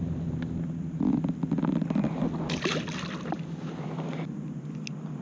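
A smallmouth bass is let go over the side of a kayak: water splashes and sloshes between about one and three seconds in. Short knocks and clicks of gear being handled in the kayak come with it.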